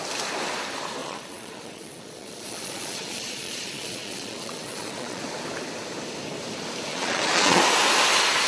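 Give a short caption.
Sea surf: waves breaking and washing up the shore in slow swells.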